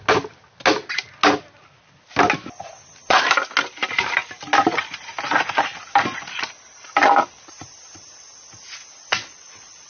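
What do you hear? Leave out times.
A machete chopping and splitting green bamboo: a long run of sharp, irregular wooden knocks and splintering cracks.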